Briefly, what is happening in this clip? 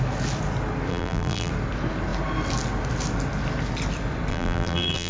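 Eating with the fingers: soft wet squishes of boiled rice being mixed with vegetable curry on a banana leaf, and mouth smacks while chewing.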